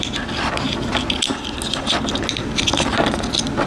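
Light plastic clicks and handling rustle as a Fitbit Charge 3 tracker is fitted into its clamp-style charging clip, with two sharper clicks, one about a quarter second in and one about one and a half seconds in.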